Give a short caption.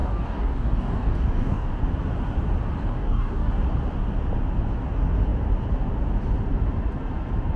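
Steady city road traffic: a constant low rumble with a hiss of passing cars' engines and tyres.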